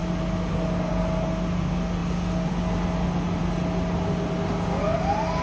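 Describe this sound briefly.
Industrial robot arm loading a lathe.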